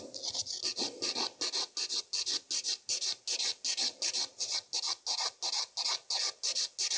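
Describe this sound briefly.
Sponge nail buffer block scuffing the shiny black gel surface of a nail tip, faint scratching strokes, to roughen it before the next layer.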